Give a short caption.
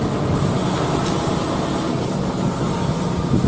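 Wind buffeting the microphone.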